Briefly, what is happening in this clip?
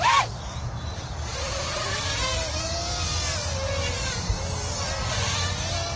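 Small 3-inch FPV quadcopter on 1105-size 6000 KV motors, a 3S battery and Gemfan 3025 propellers, buzzing as it is flown acro. Its whine glides up and down with the throttle, with several short sharp punches.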